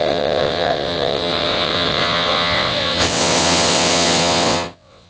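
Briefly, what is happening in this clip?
A hot air balloon's propane burner firing in bursts.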